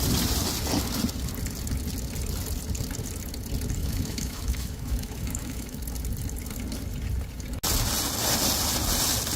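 Wood fire burning in a metal barrel, crackling and hissing faintly, with a knock at the very start. The hiss gets louder and brighter about seven and a half seconds in.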